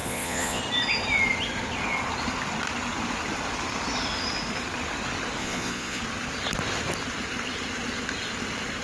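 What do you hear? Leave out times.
Dawn chorus recorded on a phone: birds calling in short, scattered flurries of high chirps over a steady background hiss.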